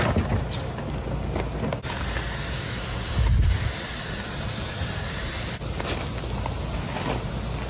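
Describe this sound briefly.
Aerosol can of spray adhesive spraying.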